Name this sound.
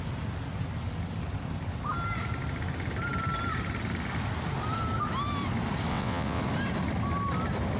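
monkey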